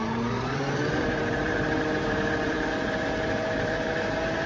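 Kubota M7-173 tractor running, a steady engine note with a whine on top whose pitch creeps up slightly.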